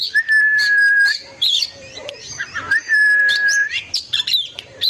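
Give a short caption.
Oriental magpie-robin (kacer) singing. It opens with quick runs of sharp, falling whistles.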